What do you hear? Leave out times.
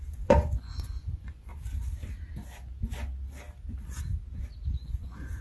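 Hands scraping and wiping chopped leafy greens off a stainless-steel tray into a metal pot of hot water: soft rubbing and many small scrapes.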